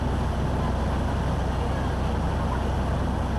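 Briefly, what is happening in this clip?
River tour boat's engine running steadily with a low, even hum, and water rushing along the hull.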